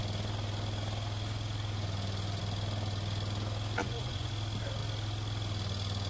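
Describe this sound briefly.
ATV engine idling steadily.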